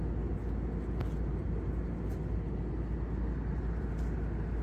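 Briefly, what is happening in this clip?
Steady low rumble inside the passenger cabin of an Airbus A321neo: engine and cabin noise.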